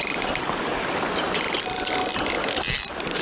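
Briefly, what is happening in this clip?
Shallow river water rushing steadily, with scattered knocks and rustles as the fly rod is handled and a jacket sleeve brushes over the microphone.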